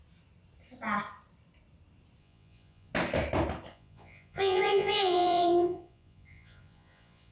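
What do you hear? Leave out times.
Brief snatches of family voices, a child's among them.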